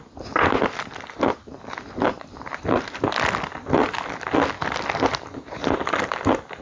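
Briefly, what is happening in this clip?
A person chewing a crunchy piece of cake close to the microphone.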